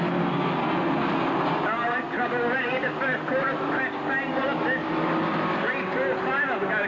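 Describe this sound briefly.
A pack of banger racing cars' engines running together as they race round a bend, the engine notes rising and falling over a continuous din.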